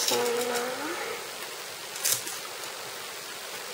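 A brief hummed "hmm" from a woman's voice, rising slightly at the end, followed by faint rustling of washi tape and paper being handled, with one light tap about two seconds in.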